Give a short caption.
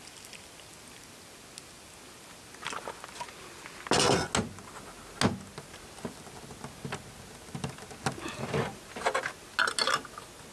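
Water poured from a kettle into glass jars packed with peppers, a faint steady trickle.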